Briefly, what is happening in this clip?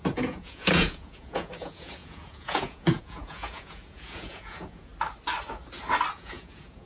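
Plastic clicks and knocks from a Miele Triflex HX1 cordless stick vacuum being taken apart by hand, its motor unit unlatched and refitted on the stick; the parts fit stiffly. Scattered soft clicks.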